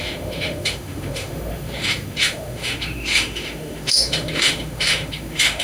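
Irregular small plastic and metal clicks and ticks as a phone-holder mount is fitted and tightened onto a ring light's tripod stand. A few sharper clicks come in the second half.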